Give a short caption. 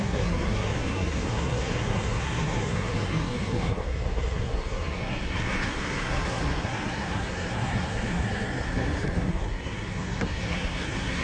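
Electric go-kart's motor whining at full drive, its pitch rising and falling with speed around the lap, over a heavy low rumble from the kart.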